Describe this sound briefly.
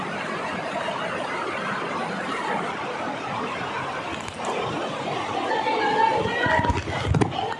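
Fast stream water rushing over rocks, a steady noise.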